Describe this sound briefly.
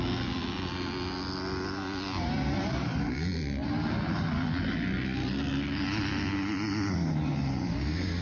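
Motocross dirt bike engine revving hard on a practice lap, its pitch climbing and dropping over and over with throttle and gear changes.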